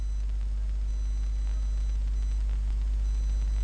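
Room tone: a steady low hum with a few faint, thin high-pitched tones and no other sound.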